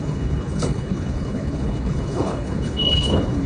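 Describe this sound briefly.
Light rail tram running slowly into a stop, a steady low rumble from the car.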